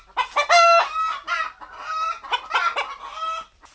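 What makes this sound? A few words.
chicken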